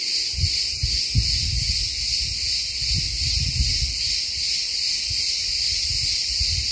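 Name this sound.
cicadas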